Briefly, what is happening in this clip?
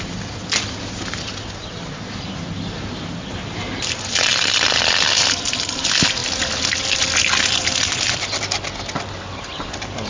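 A lemon rubbed against a plastic hand grater over a glass bowl.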